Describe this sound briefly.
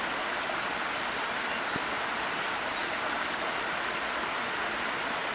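Waterfall pouring into a pool: a steady rush of falling water.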